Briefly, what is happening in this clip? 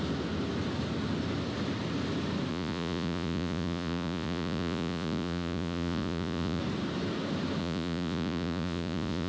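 High-speed ferry's waterjet drives and engines running at speed: a loud, steady deep roar mixed with the rushing of the churning jet wake at the stern.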